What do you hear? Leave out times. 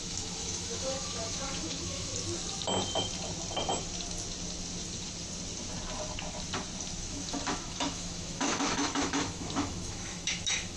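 Oil sizzling steadily in a frying pan with cumin, asafoetida and crushed garlic, while metal utensils knock and clink against it.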